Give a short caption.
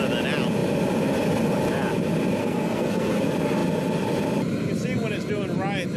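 Forced-air diesel burner of a homemade drum furnace running: a loud, steady rush of flame and air with the whine of its three-stage vacuum-cleaner-motor blower.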